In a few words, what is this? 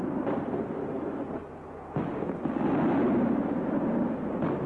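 fireworks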